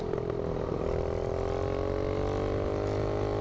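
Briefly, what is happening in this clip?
Mini bike's small single-cylinder engine with a stage one exhaust, running under throttle as the bike rides.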